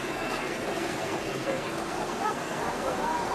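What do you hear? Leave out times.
Outdoor ambience of steady vehicle traffic, with indistinct voices talking throughout.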